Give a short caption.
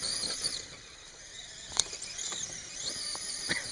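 Scale RC rock crawler's electric motor and geared drivetrain whining, the high pitch wavering up and down with the throttle as it crawls, with a few sharp clicks from the tyres and chassis on twigs.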